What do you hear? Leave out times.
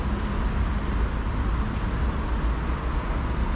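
Steady rumbling street noise: road traffic together with a hard-shell suitcase's wheels rolling over the pavement.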